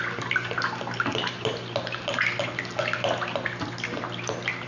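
Plastic spoon stirring liquid soap batter of oil, lye solution and coconut milk in a plastic basin: irregular small splashes and sloshing with light clicks, several a second. The batter is beginning to thicken toward trace.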